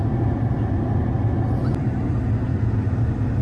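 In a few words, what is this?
car engine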